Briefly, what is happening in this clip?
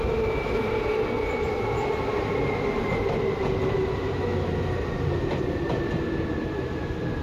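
Seibu 2000 series electric commuter train running on the rails, wheels clattering over the track.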